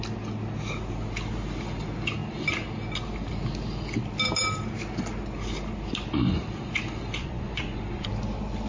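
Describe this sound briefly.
Chopsticks clinking and scraping against a glass bowl in scattered short knocks, between mouthfuls of noodles being slurped and chewed.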